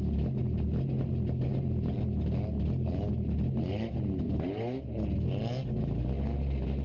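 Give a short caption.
Acura Integra four-cylinder race car engine heard from inside its stripped cabin, revving hard under load on ice.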